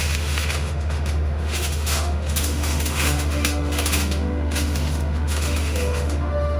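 White paper wrapping rustling and crinkling as it is unfolded by hand, in a string of short crackles.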